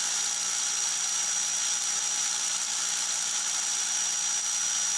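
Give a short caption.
Corded electric drill running steadily with a 12 mm bit boring into stone, a steady whine over the grinding.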